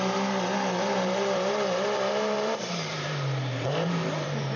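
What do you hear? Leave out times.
Modified diesel 4x4 pulling truck at full throttle dragging the pulling sled.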